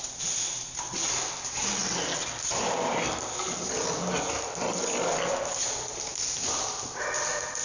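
Two dogs play-wrestling, with dog vocal noises and scuffling. A higher, drawn-out call comes near the end.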